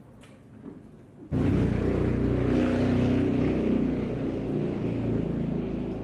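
A motor starts suddenly about one and a half seconds in and runs steadily with a low hum, easing off slowly toward the end.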